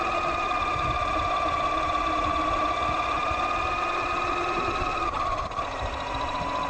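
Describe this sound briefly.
Electric motor and gear whine of an Axial Yeti XL RC truck driving over concrete sidewalk, with rumble from the tyres, heard from a camera mounted on the truck.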